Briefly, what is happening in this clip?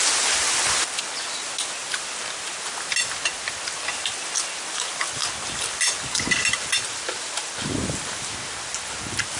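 Irregular sharp clicks of cooked snail shells against a plate and against each other, with a few short soft eating sounds, as the snails are picked up and eaten by hand.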